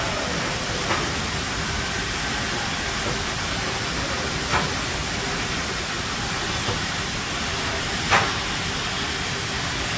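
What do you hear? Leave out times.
Machinery noise of an automated car body shop around industrial robots.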